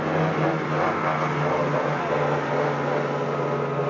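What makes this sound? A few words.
powerboat engine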